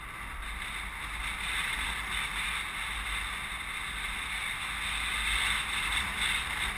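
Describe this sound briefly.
Wind rushing over the microphone of a camera riding on a moving bicycle, with road rumble and a couple of sharp bumps from the pavement.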